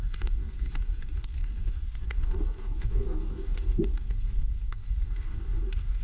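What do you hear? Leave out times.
Moving water with a steady low rumble and scattered faint clicks and crackles.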